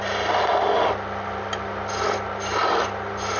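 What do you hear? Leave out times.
Wood lathe running with a steady hum while a hand turning chisel cuts into a spinning wooden chess-rook blank.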